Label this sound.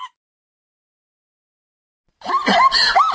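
monkey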